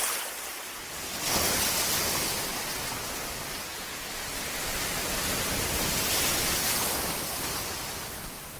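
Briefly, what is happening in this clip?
Sea surf breaking and washing over a shallow shore.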